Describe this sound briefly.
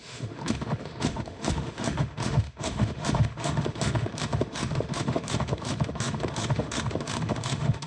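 Socket ratchet clicking rapidly as the 15 mm seat-rail nuts are spun off, with small metal knocks of the tool and nuts.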